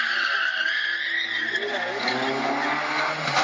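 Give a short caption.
A car's tyres squealing continuously as it slides in circles.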